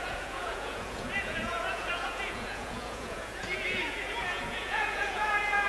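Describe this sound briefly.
Football stadium ambience with distant voices shouting and chanting from the pitch and stands.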